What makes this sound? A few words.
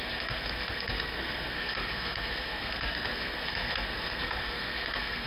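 stylus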